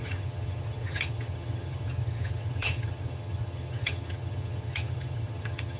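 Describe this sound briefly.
Scissors snipping through thawed chicken stomachs.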